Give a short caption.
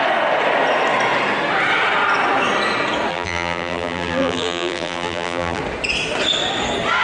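Badminton rally in a large gymnasium: sharp racket strikes on the shuttlecock and shoes squeaking on the court floor, over voices from around the hall.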